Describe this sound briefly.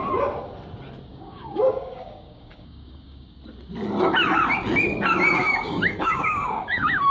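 Dogs yelping and whining in several excited bursts, high cries sliding down in pitch, with quieter stretches between.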